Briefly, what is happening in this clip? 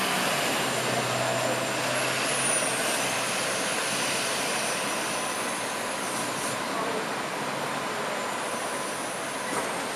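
Steady city street noise of passing streetcars and traffic.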